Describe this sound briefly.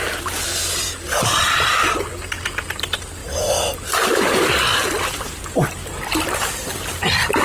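Water splashing in irregular bursts as a man wades through a shallow, muddy river.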